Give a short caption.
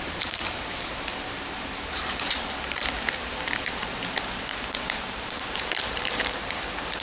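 Plastic snack wrapper crackling and crinkling in short, irregular clicks as it is handled and torn open.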